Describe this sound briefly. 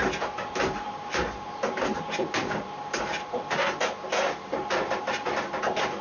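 Light, irregular scrapes and clicks of hand work as Araldite epoxy glue is spread onto a small wooden block, with a faint steady hum underneath.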